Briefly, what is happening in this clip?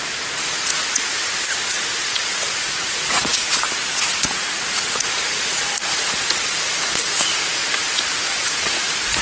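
Footsteps and brushing through dry leaves and undergrowth on a forest path.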